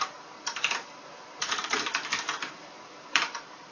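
Typing on a computer keyboard, entering commands at a Linux terminal: short runs of quick keystrokes with brief pauses between, the longest run about halfway through.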